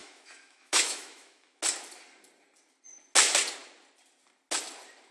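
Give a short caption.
Everlast 12 oz boxing gloves hitting a hanging heavy bag: a series of sharp punches, some single and some in quick combinations of two or three.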